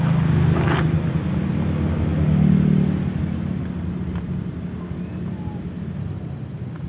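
Engine of a passing motor vehicle, a low hum that grows to its loudest about two and a half seconds in and then slowly fades away, with a couple of light handling clicks early.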